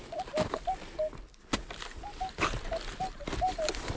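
Minelab metal detector giving a string of short, mid-pitched target beeps, about a dozen at uneven spacing, as its coil sweeps back and forth over a buried target. Light clicks and rustles from the coil brushing through dry grass.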